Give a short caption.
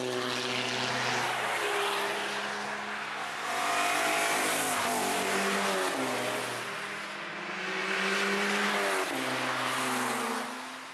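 Volkswagen Golf 5 GTI's turbocharged 2.0-litre four-cylinder engine accelerating hard as the car passes. The revs climb and drop again and again with the gear changes, over several passes cut together.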